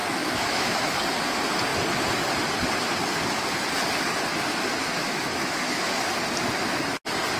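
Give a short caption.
Small sea waves washing onto a pebble-and-rock shore, giving a steady, somewhat rough rush of surf.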